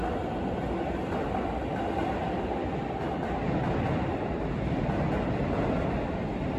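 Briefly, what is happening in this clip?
A Keisei commuter train running on the far track of the underground station.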